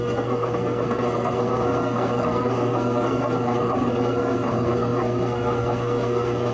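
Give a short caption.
Benchtop drill press running with a steady motor hum while the bit drills through thin aluminium sheet backed by a wood board.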